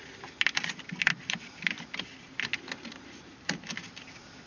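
Corrugated plastic split wire loom clicking and rustling as it is pushed by hand back over a rubber fuel line. The clicks are irregular and light, with a quick cluster about a second in and a sharper single click a little before the end.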